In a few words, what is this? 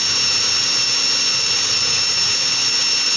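cordless drill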